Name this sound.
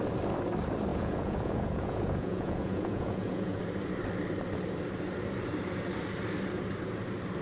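bicycle ride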